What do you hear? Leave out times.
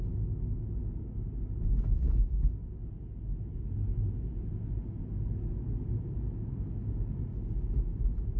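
Steady low road and tyre rumble heard inside the cabin of a moving Tesla Model 3, an electric car with no engine sound.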